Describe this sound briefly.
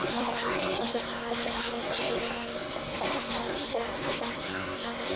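Hen clucking softly to her newly hatched chicks, with short, faint calls scattered throughout.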